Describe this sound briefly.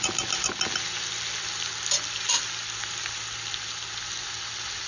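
Seasoned pigtails and smoked turkey wings frying in a metal pot.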